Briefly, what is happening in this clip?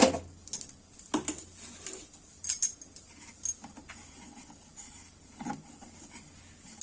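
Scattered light clicks and clinks of a steel spoon against dough and a wooden rolling board, with bangles jingling on the working wrist, as paratha stuffing is spread out.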